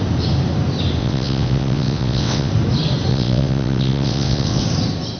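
Outdoor background: small birds chirping over and over above a steady low rumble of ambient noise, with one sharp click a little under two and a half seconds in. Everything fades out briefly near the end.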